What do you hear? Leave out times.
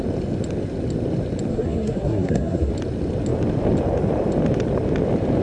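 A bicycle rolling along a paved road, heard from a camera mounted on the bike: a steady low rumble from the ride.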